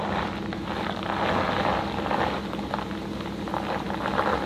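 Wind rushing and buffeting over the microphone with road noise as a bass boat is towed on its trailer down a road, a steady low hum underneath.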